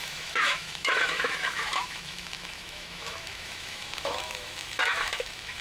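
Chopped pork sizzling in a pan with ground spice paste while a spatula stirs it, scraping and knocking against the pan; the sharpest knocks come about half a second and a second in, and again about five seconds in.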